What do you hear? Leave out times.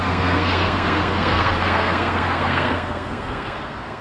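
A Dash 8-400 turboprop airliner flies low overhead on landing approach.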